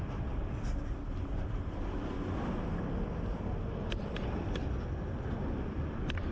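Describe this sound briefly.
Wind rushing over the microphone and tyre noise as a Dahon folding bicycle rolls along a bike lane, with road traffic alongside.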